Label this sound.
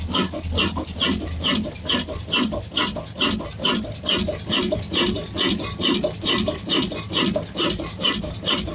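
diesel engine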